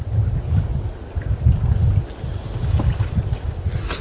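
Wind buffeting the microphone: an uneven low rumble that swells and dips.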